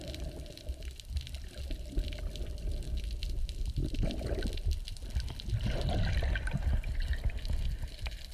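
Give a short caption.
Underwater water noise picked up by a submerged action camera: a steady low rumble and rush of seawater moving past the housing.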